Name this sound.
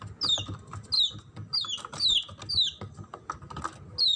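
chick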